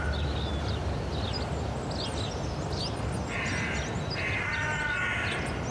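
A crow cawing three times, once at the start and twice about three and a half and four and a half seconds in, over faint high chirping of small birds.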